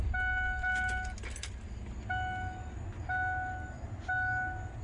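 Ford F-150 dashboard warning chime dinging about once a second, with two quicker dings near the start, over a low steady rumble in the truck cab.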